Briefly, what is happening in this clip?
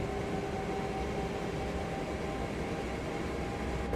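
Opel Corsa OPC's four-cylinder engine with a full exhaust running at high revs under full throttle, heard from inside the car over wind and road noise. The engine note climbs slowly.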